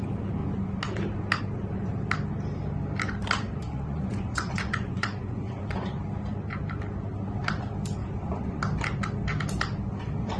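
Light clicks and taps at irregular intervals as a kitten bats a black plastic toy mouse across a tile floor, over a low steady hum.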